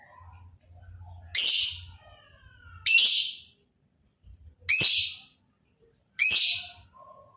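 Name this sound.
lovebird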